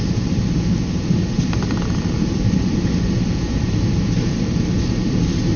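Steady low rumble of a table tennis arena's background noise. A few faint ticks come about one and a half seconds in, and sharp clicks near the end as a celluloid-type table tennis ball is struck on the serve and bounces on the table.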